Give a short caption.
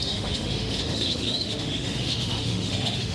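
A flock of domestic chicks peeping constantly, many short high cheeps overlapping one another, over a steady low rumble.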